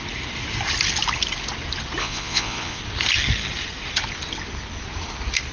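Water lapping at a small boat's hull under a low wind rumble, with a few short sharp ticks, the loudest about three seconds in and again just before the end.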